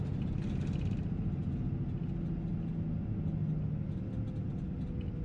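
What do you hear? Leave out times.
Isuzu Erga Mio city bus (PDG-LR234J2) diesel engine running as the bus drives.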